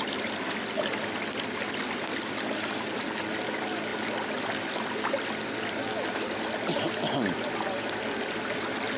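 Steady hiss of rain falling on the river and the boat, mixed with water washing along the boat's side, with faint scattered drop ticks. A short burst of a voice cuts in about three-quarters of the way through.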